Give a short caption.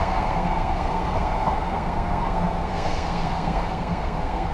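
Electric multiple-unit train heard from inside the carriage, running with a steady rumble of wheels on rail.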